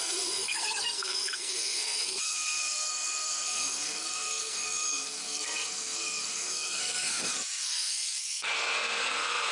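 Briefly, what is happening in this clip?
Harbor Freight electric belt sander running with a steady motor whine as its belt sands a rough cottonwood plank. The sound changes abruptly at several cuts between clips.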